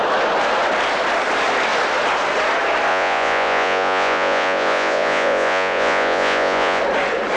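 A live theatre audience applauding, a dense steady clapping that starts abruptly, with faint voices in the crowd.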